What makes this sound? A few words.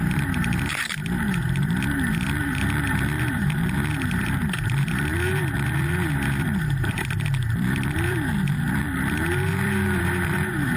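snowmobile engine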